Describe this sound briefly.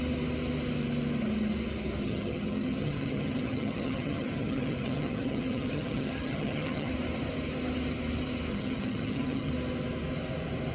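Caterpillar 320D hydraulic excavator's diesel engine running steadily as it digs.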